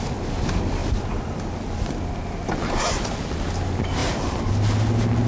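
Ram pickup's Jasper-built 5.7 Hemi V8 heard from inside the cab while driving: a steady low engine drone under road noise, with a brief rush of noise about two and a half seconds in. About four and a half seconds in, the engine note gets louder and climbs as the truck picks up speed.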